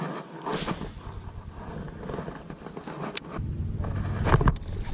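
Wind rumbling on the microphone, growing louder about a second in and again past the middle. Over it come a few sharp clicks and knocks from a baitcasting rod and reel being handled.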